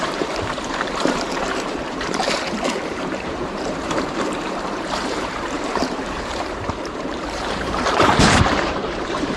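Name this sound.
waves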